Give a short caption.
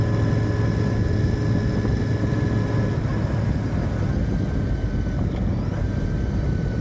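Royal Enfield Continental GT 650's parallel-twin engine running at a steady cruise with wind rush.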